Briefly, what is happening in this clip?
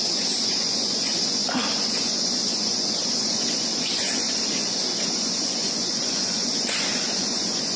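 Steady high-pitched drone of rainforest insects, with a few short clicks here and there.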